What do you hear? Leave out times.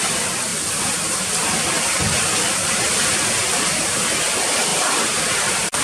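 Heavy rain pouring down on roof tiles and a paved patio.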